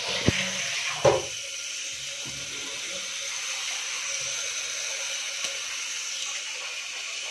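Steady sizzle of food frying in a pressure cooker, with a metal ladle knocking once against the pot about half a second in and scraping shortly after.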